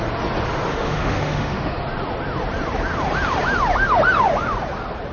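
Emergency vehicle siren in a fast up-and-down yelp, about three sweeps a second, growing louder and then fading. A steady rushing noise runs underneath.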